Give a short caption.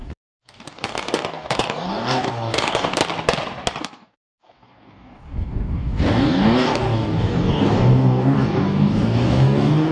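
Sports car engines revving and accelerating away, with sharp exhaust pops and crackles.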